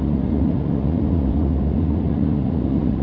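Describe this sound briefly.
Airbus A320 engines and rushing air heard inside the passenger cabin during the climb after takeoff: a loud, steady drone with a constant low hum running through it.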